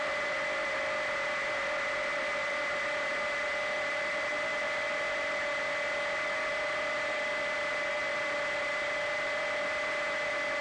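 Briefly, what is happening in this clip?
Walkera QR Ladybird V2 micro quadcopter's small electric motors and propellers, a steady high whine that wavers slightly in pitch as it flies, heard up close from a camera carried on the craft.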